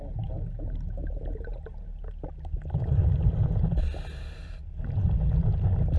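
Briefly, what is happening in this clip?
Diver breathing through a regulator underwater, about eight breaths: a short hiss on each inhale alternating with a low bubbling rumble of exhaled air.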